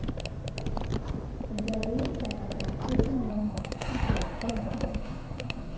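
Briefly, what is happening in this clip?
Typing on a laptop keyboard: a steady, irregular run of soft, quiet key clicks throughout.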